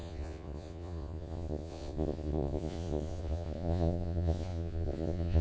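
Heron-Poma chairlift's haul rope and chair grip running over a tower's sheave wheels: a steady low rumble that grows louder as the chair passes under the tower, loudest near the end.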